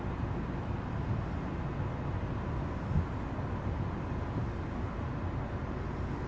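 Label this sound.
car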